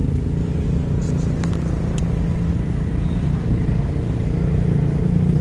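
A motor vehicle's engine running steadily as a low hum, getting slightly louder near the end, with a few faint clicks over it.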